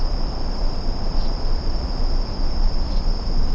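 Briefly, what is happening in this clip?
Night insects, likely crickets, keep up a steady, unbroken high trilling. A short two-note hoot.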